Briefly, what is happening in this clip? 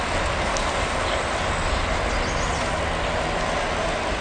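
Steady hum of road traffic, recorded from a bicycle riding along a paved path.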